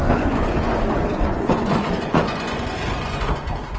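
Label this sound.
sawmill carriage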